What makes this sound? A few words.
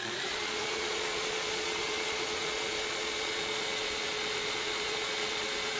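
jigsaw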